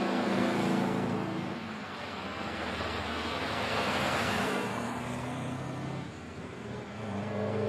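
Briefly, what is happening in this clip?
Vintage diesel trucks driving past one after another, each engine note swelling as it nears and fading as it goes.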